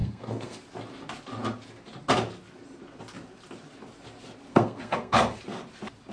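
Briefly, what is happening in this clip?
Irregular knocks, taps and scrapes of electrical cable and cable-access rods being worked through a hole in a plasterboard stud wall, rubbing and bumping against the plasterboard edges.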